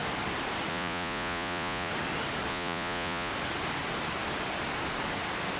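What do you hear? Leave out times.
Steady rushing of a nearby forest river flowing over rocks.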